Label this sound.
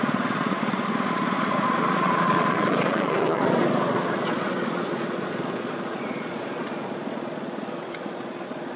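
engine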